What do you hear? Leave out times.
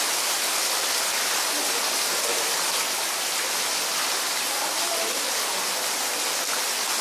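Steady, unbroken hiss of falling or running water, even throughout with no changes.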